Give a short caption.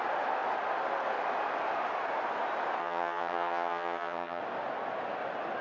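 Large football stadium crowd cheering and applauding a home goal.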